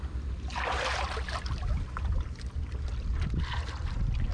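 Small waves washing and splashing against the rocks at the water's edge, swelling about half a second in and again about three and a half seconds in, over a low wind rumble on the microphone.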